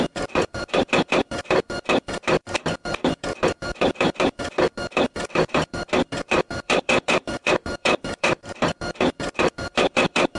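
Rapid, even ticking, about five ticks a second, each tick carrying a short ringing pitch.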